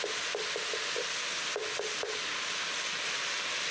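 Diced vegetables and tomato paste sizzling steadily as they brown in a Petromax FT9 cast-iron Dutch oven. A wooden spoon stirring them knocks against the pot several times in the first two and a half seconds, then only the sizzle goes on.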